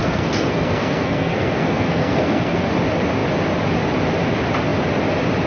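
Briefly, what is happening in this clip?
Steady, loud mechanical din of running textile mill machinery.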